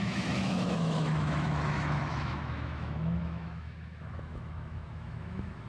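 A sports car passing at speed on a race track. Its engine and tyre noise swell to a peak about half a second in, then fade away as it goes off down the track.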